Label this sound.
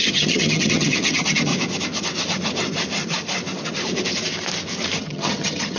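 paintbrush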